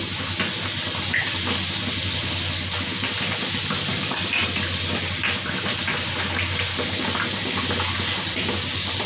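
Sattu-stuffed litti deep-frying in hot oil in a kadhai: a steady sizzle, with several sharp clicks of a steel slotted skimmer tapping the pan as the pieces are pushed and turned.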